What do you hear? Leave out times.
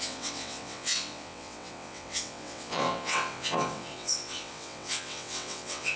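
Sparse metallic clicks and clinks of hand tools against steel brake parts as bolts are threaded in and snugged up by hand.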